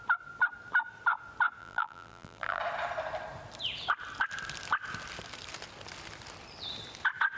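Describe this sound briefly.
Wild turkeys calling close by.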